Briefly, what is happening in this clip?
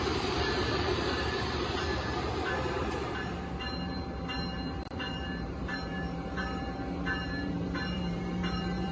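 Amtrak Siemens ACS-64 electric locomotive up close: a dense, steady rumble.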